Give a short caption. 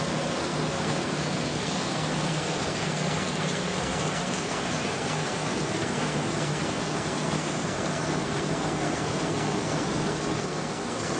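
Tractor engine running steadily under load while driving a Hesston PT-10 pull-type mower-conditioner through tall weeds and grass.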